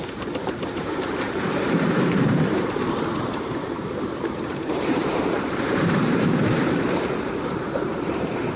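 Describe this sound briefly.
Ocean surf.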